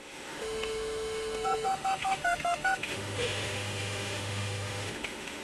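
Telephone line sounds: a dial tone, then a quick run of touch-tone keypad beeps as a number is dialed, then a low steady buzzing tone on the line for about two seconds. Near the end, a phone begins to ring.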